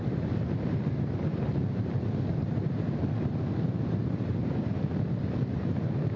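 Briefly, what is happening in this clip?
Honda VFR750's V4 engine running at road speed under a loud, steady rush of wind on the microphone.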